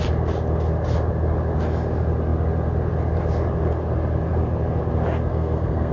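Steady low hum of background noise with a few faint, short ticks scattered through it.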